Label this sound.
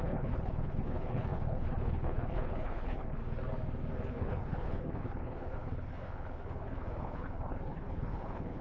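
helicopter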